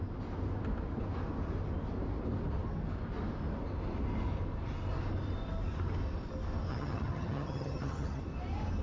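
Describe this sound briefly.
Waltzer fairground ride in motion, heard from a spinning car: a steady rumble and rattle from the rotating platform and cars running on their track.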